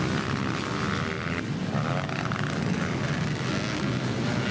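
Motocross dirt bike engines revving hard as the bikes race along the track, the pitch rising and falling with the throttle.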